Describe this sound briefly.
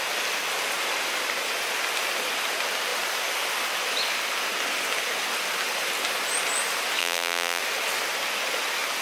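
Steady, even hiss of water, rain or running water in the surroundings, with nothing else standing out.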